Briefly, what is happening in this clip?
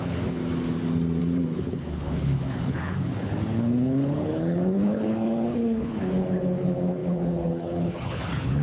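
Car engines running as cars drive past on a wet road.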